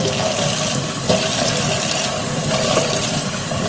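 Kitchen faucet running steadily into the sink while cupped hands scoop water and splash it onto a face.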